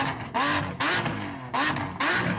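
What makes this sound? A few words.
car engine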